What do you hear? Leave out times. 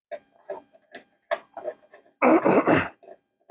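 Scattered clicks and knocks from hand tools and bolts as the Goldwing's rear-shock preload adjuster pump is unbolted.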